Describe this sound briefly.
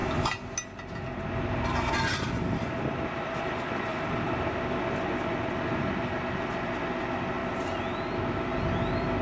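Diesel engine of a 2007 Peterbilt 340 crane truck running steadily, driving the crane's hydraulics as the outrigger jacks are worked and raised.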